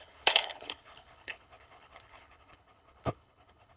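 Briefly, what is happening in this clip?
Felt-tip markers rubbing and scratching on paper as drawings are coloured in, with paper rustling and a few sharp clicks of markers.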